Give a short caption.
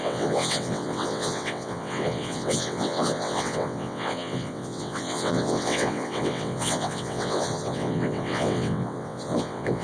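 Water splashing and trickling around a kayak being paddled.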